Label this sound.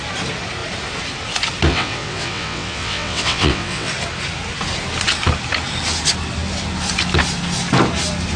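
kitchen utensils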